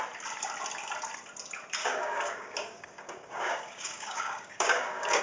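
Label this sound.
liquid splashing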